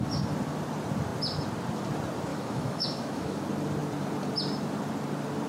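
A small bird chirping faintly: short, high, downward-sliding chirps about every second and a half, over a faint low hum.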